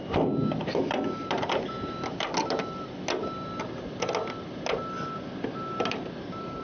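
A vehicle's reversing alarm beeping steadily, about one and a half beeps a second, over a run of sharp clicks and knocks.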